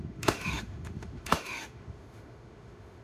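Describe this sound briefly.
Handheld cordless power tool run in six short, sharp bursts against a wooden board.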